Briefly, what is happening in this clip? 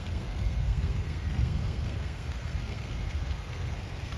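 Soft, gentle rain falling steadily on garden foliage, faint and even.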